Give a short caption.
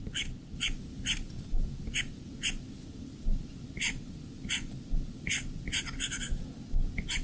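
Stylus nib tapping and stroking on an iPad Pro's glass screen.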